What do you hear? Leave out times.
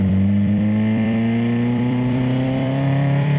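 Mazda Miata four-cylinder engine running on a MegaSquirt plug-and-play ECU, idling steadily.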